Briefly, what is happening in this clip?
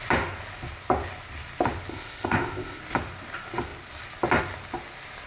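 Wooden spatula stir-frying sliced okra, ivy gourd and onion in a hot oiled pan.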